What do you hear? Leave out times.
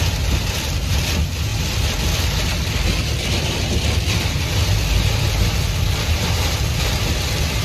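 Heavy rain beating on a car's windshield and body over the steady rumble of the engine and road, heard inside the cabin.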